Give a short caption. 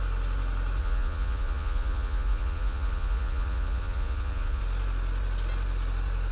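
Compact loader tractor's diesel engine running steadily with a deep low rumble.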